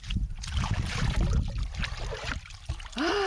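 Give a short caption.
Shallow river water splashing and trickling at the bank as a fish is let go by hand.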